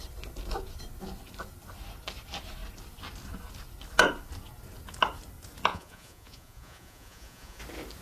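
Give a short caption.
A knife cutting through a baked potato and cheese cake with a crisp crust: soft crunching and crackling.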